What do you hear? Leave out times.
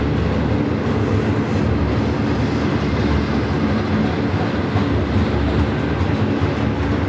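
Double-stack intermodal freight train's loaded well cars rolling past steadily, steel wheels running on the rails in an unbroken stream of noise.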